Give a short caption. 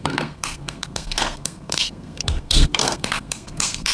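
Plastic model kit parts being handled and snapped together: irregular sharp clicks and taps of hard plastic on plastic, with short scratchy rubs as pieces are fitted and set down on a cutting mat.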